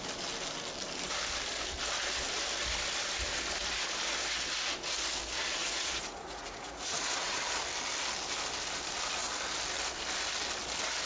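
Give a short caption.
Thin disposable plastic gloves crinkling and rustling steadily as the hands press filling onto seaweed and roll up a gimbap.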